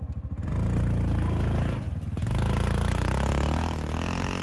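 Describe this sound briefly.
Motoleader youth side-by-side UTV engine running low with a rapid, even putter.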